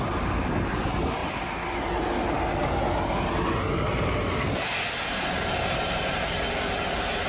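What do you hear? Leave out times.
A deep, uneven rumble from the open deck of a ship, with wind on the microphone.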